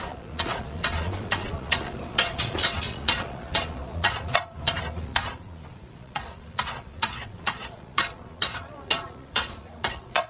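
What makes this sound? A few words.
spatula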